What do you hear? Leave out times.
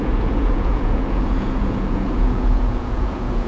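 Steady rumble of road traffic, with faint shifting engine hum.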